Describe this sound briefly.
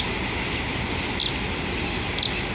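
Night-time insect chorus.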